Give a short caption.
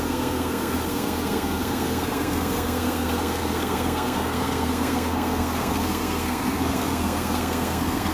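Wheat thresher running steadily while wheat is threshed, with the continuous hum of the engine driving it.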